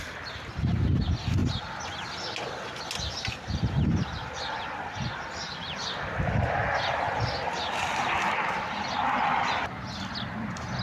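Birds chirping throughout in quick short calls. A few irregular low thumps come in the first half, and a soft rushing noise swells about five and a half seconds in and drops away near the end.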